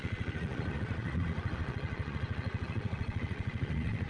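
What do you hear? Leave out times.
Small motorcycle engine running steadily at low speed, with a rapid even pulsing.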